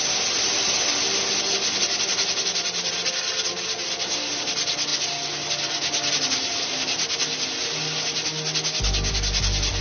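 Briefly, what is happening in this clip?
All American 921 pressure canner's weighted gauge jiggling on the vent pipe and letting out steam with a steady hiss.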